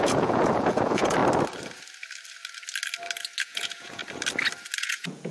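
Loud rustling and scraping for about a second and a half, then a run of light metallic clicks and rattles: a screwdriver and small parts being handled while the fuel shutoff is unscrewed from a Honda EU2000i generator's plastic housing.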